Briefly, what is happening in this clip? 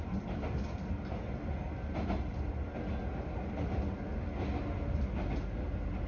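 A Mizuma Railway electric train running along the line, heard from inside the front of the car: a steady low rumble of wheels on rail.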